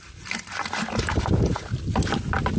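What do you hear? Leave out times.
Live fish being shaken out of a mesh net trap into a plastic bucket: irregular wet slaps, patters and knocks as the fish drop and flap against the bucket and each other, with the rustle of wet netting being shaken.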